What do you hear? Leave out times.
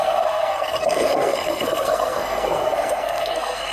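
Underwater water noise picked up by a submerged camera beneath a boat hull: a steady sloshing wash with a constant mid-pitched hum, broken by a few louder rushing surges.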